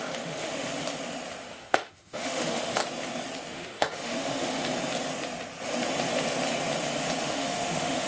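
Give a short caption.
Ninja pod blender running, crushing ice into a slushy, its motor held on by hand pressure on the pod.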